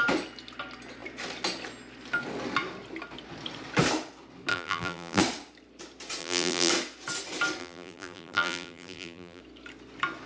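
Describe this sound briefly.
A whisk clicking and scraping against a saucepan as milk is added a little at a time to a butter-and-flour roux and whisked in, over a steady low hum.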